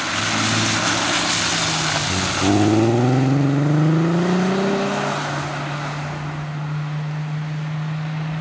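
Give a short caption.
Audi A3 quattro driven hard on a wet track: its engine note climbs again and again as it accelerates through the gears, with stretches of steady engine note between. There is a hiss of tyres on the wet surface, and sudden jumps where separate passes are cut together.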